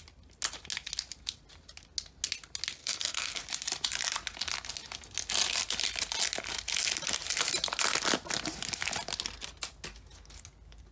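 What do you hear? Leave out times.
Foil Pokémon booster pack wrapper being torn open and crinkled in the hands.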